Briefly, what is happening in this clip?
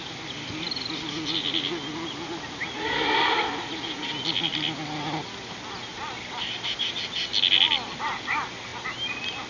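Wild birds and other animals calling in the bush.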